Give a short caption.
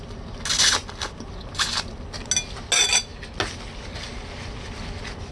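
Close-miked eating of spaghetti.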